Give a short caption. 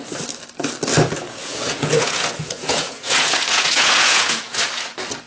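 Cardboard shipping box being opened by hand, with paper rustling and crinkling among short knocks and scrapes.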